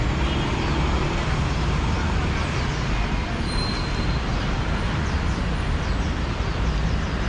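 Steady city traffic rumble from a nearby street, with faint high chirps now and then.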